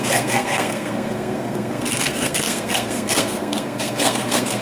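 Kitchen knife slicing the rind off a whole pineapple on a wooden cutting board: a run of crisp crunching cuts, a short pause about a second in, then more cuts.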